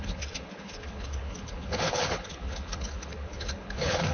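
Light metallic clicks and rattles of parts and tools being handled while a carburetor is refitted on a small ATV, with two short rushes of rustling noise about two and four seconds in, over a steady low hum.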